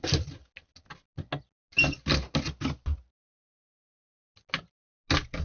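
Restored plier-type saw tooth setter being handled: irregular sharp metal clicks and clacks from its moving parts, in short clusters. The loudest comes about two seconds in, with a brief metallic ping.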